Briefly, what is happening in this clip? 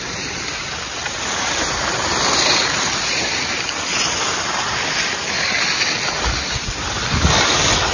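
Wind buffeting the microphone, mixed with the hiss and scrape of skis sliding on packed snow during a run down a groomed slope. The rushing noise rises and falls in waves, with a few low rumbles from gusts.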